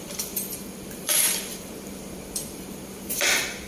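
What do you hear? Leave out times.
Kitchen knife cutting through a cucumber and striking the table.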